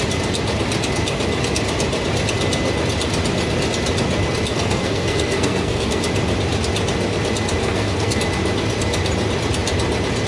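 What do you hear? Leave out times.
Akasaka marine main diesel engine running steadily: a loud, even engine-room din with a faint steady high whine over it.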